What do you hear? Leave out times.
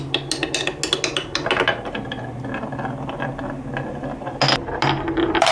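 Glass marbles rolling and clattering down a HABA beechwood marble run.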